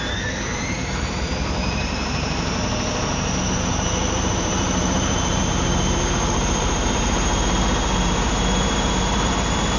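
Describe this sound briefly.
Arçelik 5900E front-loading washing machine (Bauknecht-built) spinning up with a single wet bath towel as its only load.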